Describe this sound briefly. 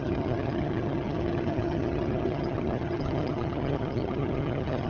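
Safari jeep driving along, its engine running at a steady note over a low rumble.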